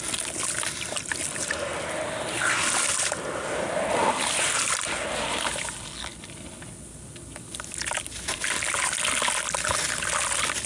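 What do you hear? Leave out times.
Hands squeezing and crumbling lumps of wet, gritty red dirt in a tub of muddy water: gritty crackling mixed with sloshing and dribbling water.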